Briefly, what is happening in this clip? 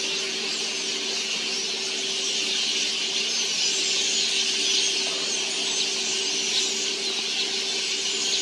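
A large flock of red-billed queleas chattering without a break, a dense high twittering, over a steady low hum.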